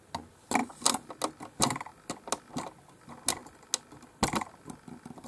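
A run of irregular light clicks and taps of a brush against a palette while watercolour paint is being mixed and picked up.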